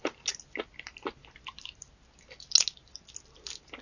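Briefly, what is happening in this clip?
Close-miked chewing and sucking of raw webfoot octopus tentacles: dense, irregular sharp clicks and smacks from the mouth, with a couple of short lulls.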